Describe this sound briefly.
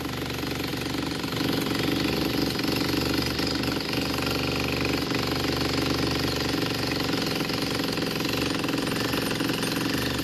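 Electric demolition hammer running continuously, its chisel bit breaking up a concrete slab.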